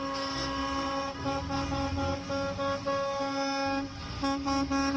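School bus horn sounding in one long, unbroken, steady tone, over the low rumble of bus engines.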